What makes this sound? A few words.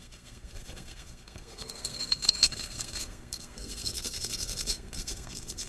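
toothbrush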